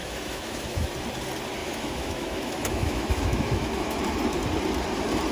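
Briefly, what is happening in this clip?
G scale model train running along outdoor garden track: a steady rumble of wheels on rail that grows gradually louder as it approaches.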